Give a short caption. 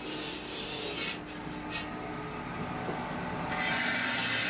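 A stone being cut by a saw.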